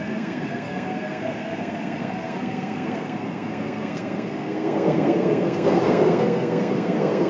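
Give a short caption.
Taipei Metro Red Line train heard from inside the carriage as it pulls away from a station.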